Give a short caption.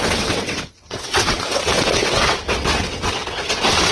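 Plastic postal mailing bag crinkling and rustling in irregular bursts as it is handled and opened by hand.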